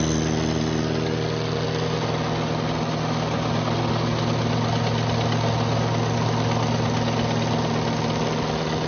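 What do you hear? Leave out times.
The Kubota G6200's three-cylinder diesel engine, fitted with an aftermarket turbocharger, running steadily.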